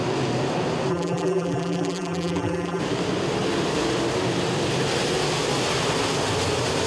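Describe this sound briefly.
Open-wheel dirt modified race cars running at speed around the track.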